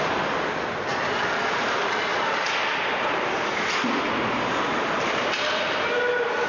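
Ice hockey game din: a steady wash of skates scraping the ice and spectator noise, with a handful of sharp knocks from sticks and puck.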